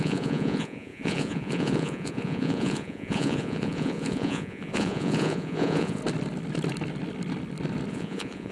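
Mountain bike rolling fast over a rough gravel trail, heard from a camera on the bike or rider: a continuous rumble of tyres and frame with frequent sharp knocks and rattles.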